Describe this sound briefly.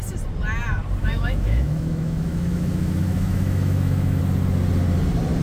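Ram pickup's Cummins inline-six turbo-diesel with a straight-piped exhaust, heard from inside the cab while driving: a low drone that steps up and down in pitch several times.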